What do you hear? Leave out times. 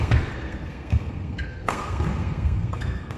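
Badminton rally.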